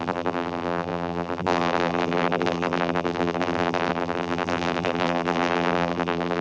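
CAT 374F crawler excavator with a C15 diesel engine working, its engine and hydraulics running steadily with some clattering. About a second in it suddenly gets louder as the machine takes on load and swings its upper structure around.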